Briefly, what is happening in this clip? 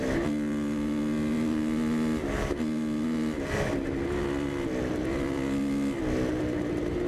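Dirt bike engine running hard at road speed, its pitch climbing and dropping several times as the rider works the throttle and shifts gears.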